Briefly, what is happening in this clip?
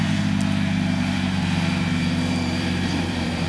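ATV (quad bike) engine running at a steady, even pitch.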